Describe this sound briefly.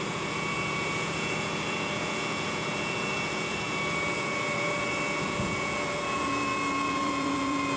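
Front-loader garbage truck's engine held at raised revs to drive the hydraulics, with a steady hydraulic whine.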